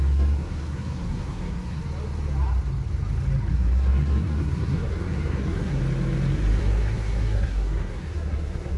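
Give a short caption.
Subaru Forester XT's turbocharged flat-four engine running as the car is driven onto a chassis dyno.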